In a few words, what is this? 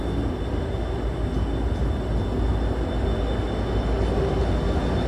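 freight train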